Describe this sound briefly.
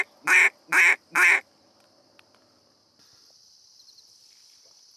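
Wooden duck call blown in quacks.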